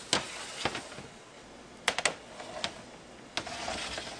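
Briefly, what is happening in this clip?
Aluminium chiffon tube pans clanking and knocking against metal sheet trays and the oven as they are handled, in many short sharp clatters over a steady machine hum.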